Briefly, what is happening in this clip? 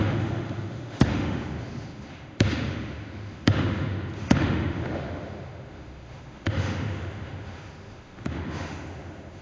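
A basketball bouncing on a hardwood gym floor, seven slow, uneven bounces, each echoing through the large hall.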